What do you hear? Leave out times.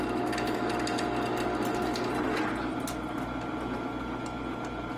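A metal lathe starts after a few knocks and runs with a steady whine from its gears while a three-quarter-inch drill bit is fed from the tailstock into the spinning aluminium workpiece.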